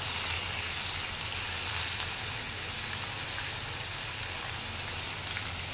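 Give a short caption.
Rice-flour and gram-flour coated Bombay duck (bombil) fish frying in hot oil: a steady sizzling hiss with fine crackles.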